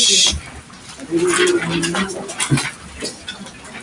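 Paper notebook pages being turned by hand: a short rustle at the start, with a few small paper clicks after it. A faint voice holds one steady pitch for about a second in the middle.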